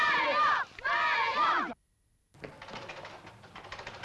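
Children shouting and yelling, several high voices at once during a scuffle, cut off abruptly just under two seconds in. After a brief silence there is only faint, indistinct background noise.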